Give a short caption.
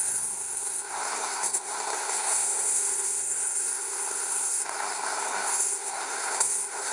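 Small high-speed rotary tool cutting away plastic from a car air-vent housing. Its motor pitch sags and recovers again and again as the bit bites into the plastic.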